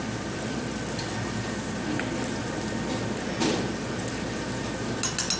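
Wooden spoon stirring paprika, onions and bacon fat around a stainless steel pan, over a steady hiss. The spoon knocks the pan once a little before three and a half seconds in and taps it several times in quick succession near the end.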